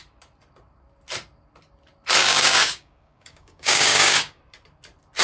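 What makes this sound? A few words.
power drill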